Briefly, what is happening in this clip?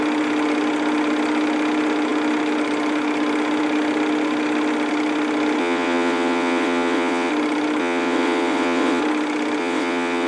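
Film projector running: a steady mechanical whir with a constant hum that does not change.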